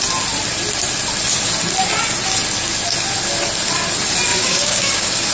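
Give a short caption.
Taro-leaf and chana-dal pakoras deep-frying in hot mustard oil.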